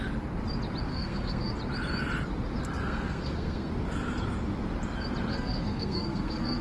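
Small bird singing two runs of rapid, high chirps, each about two seconds long, over faint outdoor background noise.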